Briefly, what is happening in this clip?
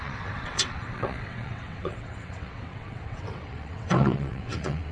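Scattered clicks and knocks of chainsaw parts and tools being handled against a truck tailgate during chain fitting and greasing.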